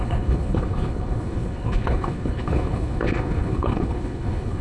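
Tennis rally on a hard court: a series of sharp racket-on-ball hits and ball bounces, the loudest about two seconds in, over a steady low outdoor background noise.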